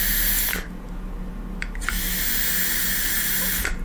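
Vaping from a Marquis rebuildable dripping atomizer on a box mod. A hissing drag through the atomizer's airflow stops just under a second in. After a short pause comes a second long breathy hiss of about two seconds as the vapour cloud is blown out.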